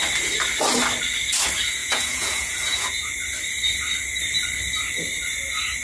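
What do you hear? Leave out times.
Night insects such as crickets chirring steadily at a high pitch.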